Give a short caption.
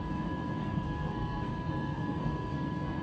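Airbus A320-200 cabin noise during the climb after takeoff: a steady engine drone with a low rumble and steady high whining tones over it.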